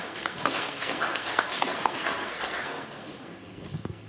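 Light, scattered applause from a seated audience, dying away about three seconds in.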